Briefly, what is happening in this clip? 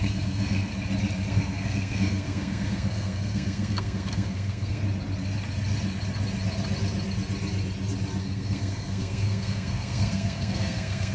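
1970 Pontiac GTO's V8 engine idling steadily.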